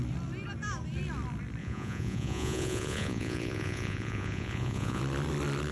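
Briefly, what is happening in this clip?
Several 230cc motocross bikes racing on a dirt track, their engines revving up and down one after another as they pass and accelerate out of the turns.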